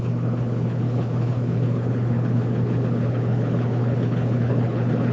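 Beverly Hills Fan Co. Trout ceiling fan running steadily: a low motor hum over a faint, even rush of air from the spinning blades.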